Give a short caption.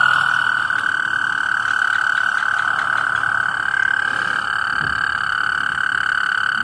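Common tree frog calling in short bursts of clicks.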